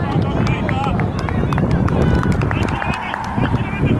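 Distant shouts and calls from players and spectators, under a heavy rumble of wind on the microphone, with a few sharp clicks scattered through.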